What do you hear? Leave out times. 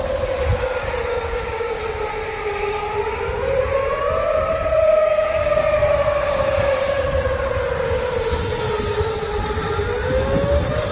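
Outdoor tornado warning siren wailing.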